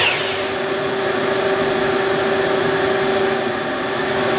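A miter saw's motor winds down with a falling whine just after a cut. A shop vacuum connected to the saw's dust hose keeps running with a steady hum.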